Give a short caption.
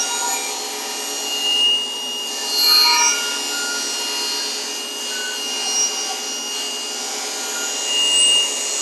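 Wooden boards being handled and slid against each other on a workbench.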